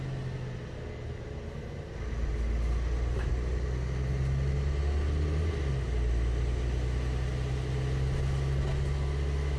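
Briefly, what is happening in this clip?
Dennis Trident double-decker bus on the move, heard from inside the passenger saloon.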